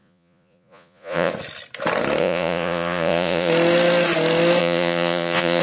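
Kioritz Echo 2430 brush cutter's 24cc two-stroke engine being pull-started. After a short pull about one and a half seconds in, it catches, revs up over the next second or two, and settles into a steady high-pitched run whose pitch creeps slowly upward.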